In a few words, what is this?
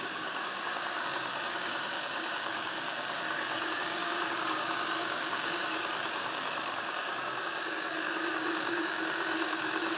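car engine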